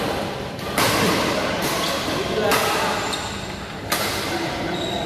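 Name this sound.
badminton racket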